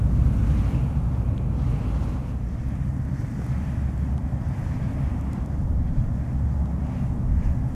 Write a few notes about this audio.
Evident in this recording, with mic placed directly on concrete mirror concave face, is a noticeable, resonant hum below 150Hz. Wind gusts on the cliffs were quite strong.